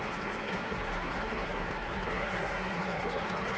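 A steady engine-like mechanical hum running without change.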